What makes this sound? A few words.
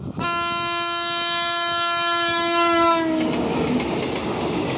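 passenger train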